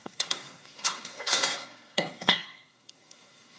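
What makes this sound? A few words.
computer case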